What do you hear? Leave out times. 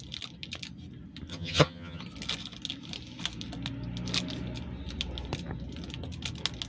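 A cat playing with a plastic packing strap on a cardboard box, making irregular crackling clicks and rustles.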